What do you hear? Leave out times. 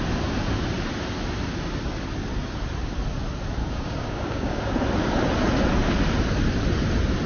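Sea waves breaking and washing up a shingle beach.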